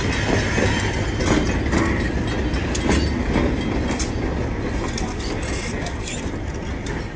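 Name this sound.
train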